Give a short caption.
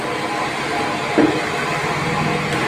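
Steady hissing rush of a gas stove burner heating a pot of jaggery syrup.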